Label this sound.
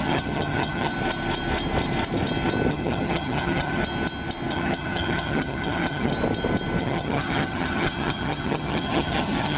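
diesel locomotive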